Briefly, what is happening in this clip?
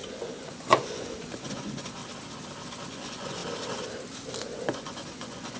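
Pencil scratching on notebook paper as a drawing is shaded and coloured in, faint and irregular. A few sharp clicks stand out.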